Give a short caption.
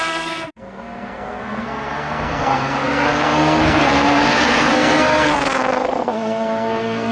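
Racing car engines accelerating hard, revving up through the gears, each climb in pitch dropping back at a gear change. The sound comes in three passes of different cars, joined by abrupt cuts.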